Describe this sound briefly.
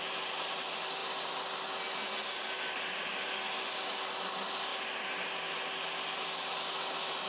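CNC router spindle running with a steady high whine while a 1/2-inch straight-fluted plunge bit cuts a radial finishing pass in wood. The cutting noise rises and falls as the bit sweeps around the pocket.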